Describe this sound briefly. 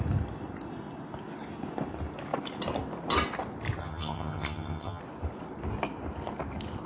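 A person chewing and biting soft food, with many small wet mouth clicks.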